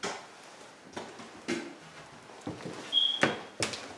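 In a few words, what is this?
footsteps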